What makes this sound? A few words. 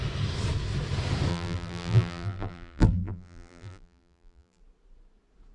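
sliding window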